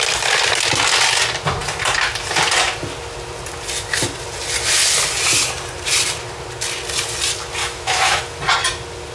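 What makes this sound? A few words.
plastic bag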